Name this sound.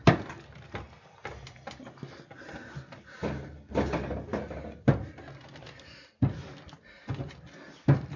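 wooden paddle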